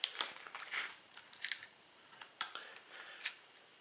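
BBs dropping into a Daisy Power Line 1200's BB reservoir, a scatter of small, sharp metallic clicks and ticks with short gaps between them as the reservoir fills.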